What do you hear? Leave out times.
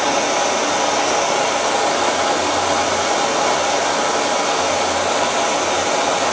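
Handheld gas torch flame running with a steady hiss as it heats a brass fitting on copper tubing for silver brazing.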